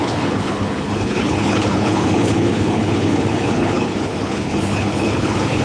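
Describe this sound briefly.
Motorised stainless-steel sugarcane juice press running, its rollers crushing cane stalks fed through by hand: a steady mechanical rumble with a low hum.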